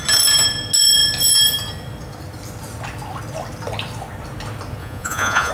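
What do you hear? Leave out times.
A metal whisk and spoon clinking against a bowl while stirring milk and sugar.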